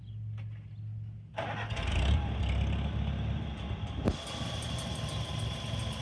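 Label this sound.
tractor engine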